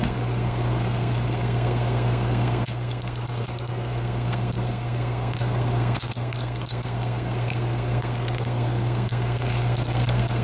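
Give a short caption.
Small metallic clicks, taps and scrapes as a screwdriver works on a brass Medeco Biaxial lock cylinder and its parts are handled while it is taken apart.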